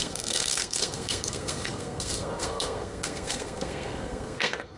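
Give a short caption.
Silver pouch battery of a power bank being pried and peeled off its adhesive from the plastic frame by hand.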